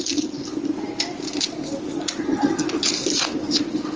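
Garlic cloves being peeled by hand: small, irregular crackles and clicks of papery skin being split and pulled off, over a steady low hum.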